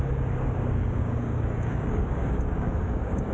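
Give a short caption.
Motor scooter running with a steady low engine drone and road noise, while heavy traffic, a large bus among it, passes close by.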